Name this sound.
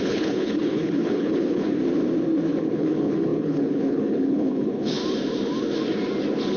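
rumble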